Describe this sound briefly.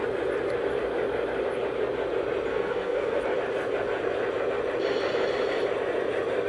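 G-scale garden railway model trains running on the track: a steady whir of motors and wheels.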